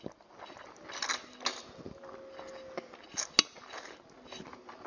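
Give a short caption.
Mouth slurping up long egg noodles in two long hissing sucks, mixed with sharp wet clicks and smacks as the noodles are eaten.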